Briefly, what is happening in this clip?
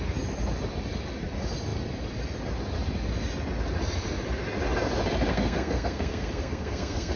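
Freight train of tank cars rolling past, steel wheels clacking over the rail joints in a steady rumble.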